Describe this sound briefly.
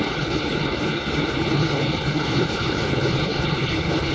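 Steady, loud whooshing machine noise with a constant hum and no breaks.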